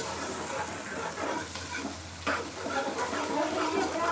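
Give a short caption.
Chopped onion and garlic paste going into hot oil in an aluminium kadhai.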